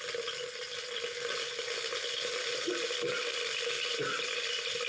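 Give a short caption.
Pieces of sun-dried tilapia frying in hot oil in a non-stick wok.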